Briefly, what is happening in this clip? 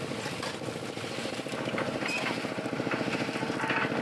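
Small engine-driven concrete mixer running steadily with a rapid, even chug, its drum turning as it tips out a batch of mixed concrete.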